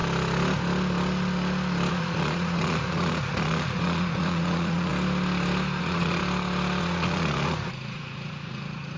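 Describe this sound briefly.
Engine of a Jansen RD-500 tracked mini dumper with hydrostatic drive, running steadily as the dumper travels.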